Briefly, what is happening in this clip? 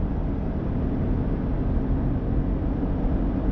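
Car driving at a steady pace: a continuous low rumble of engine and tyre road noise.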